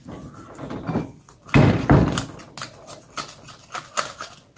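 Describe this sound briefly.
Wire whisk stirring flour into cookie batter in a stainless steel bowl.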